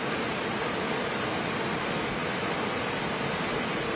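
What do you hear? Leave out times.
Steady rushing of flowing water over rocks, an even noise that does not change.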